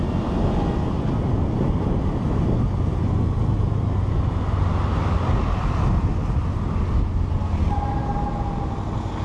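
Wind rushing over an onboard camera's microphone on a moving motorcycle, with the motorcycle's engine running underneath, on a wet road.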